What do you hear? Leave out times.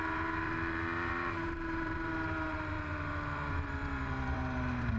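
Motorcycle engine running at speed, its pitch rising and falling with the throttle.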